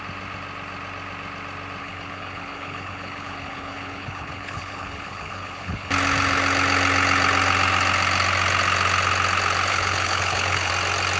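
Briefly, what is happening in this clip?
Caterpillar IT28G wheel loader's diesel engine idling steadily.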